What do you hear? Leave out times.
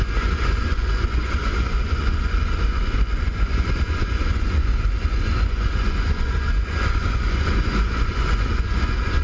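Helicopter turbine engines and rotor running steadily in a hover, heard at the open cabin door.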